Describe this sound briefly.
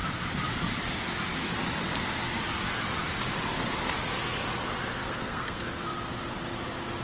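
Diesel engine of a passenger train running with a steady rumble.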